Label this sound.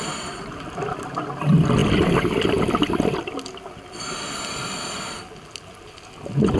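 scuba regulator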